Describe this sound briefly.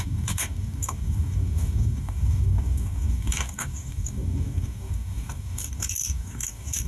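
Congo African grey parrot chewing a wooden block toy with her beak: irregular sharp clicks and snaps of wood, in small clusters with pauses between, over a low steady rumble.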